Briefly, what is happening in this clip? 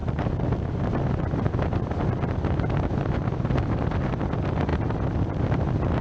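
Steady wind rush on a helmet-mounted microphone while riding a SYM Maxsym TL 508 maxi-scooter at a constant road speed, with a low drone from the engine and road underneath.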